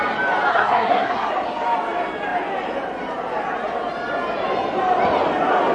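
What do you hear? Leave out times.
Wrestling crowd in a hall shouting and calling out, many voices overlapping, with scattered claps and knocks among them.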